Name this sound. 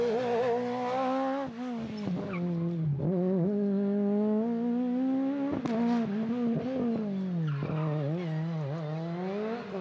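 rally car engine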